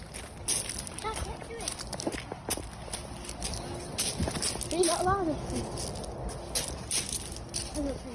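Footsteps on a gravel path, a steady run of irregular steps, with faint voices in the background.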